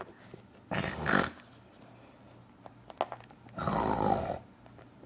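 A child imitating snoring: two breathy pretend snores, one about a second in and one about four seconds in, with a few light clicks between.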